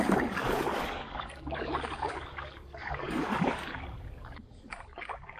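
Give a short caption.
Kayak paddle strokes in the water.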